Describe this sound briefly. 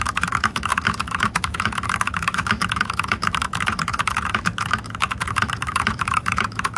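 Fast touch-typing at about 100 words a minute on an LTC NB981 Nimbleback mechanical keyboard with red linear switches and two-layer foam: a dense, continuous run of keystrokes.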